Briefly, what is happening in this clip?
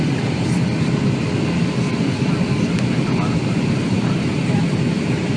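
Steady airliner cabin noise heard from a window seat: a low engine and airflow rumble with a faint steady hum.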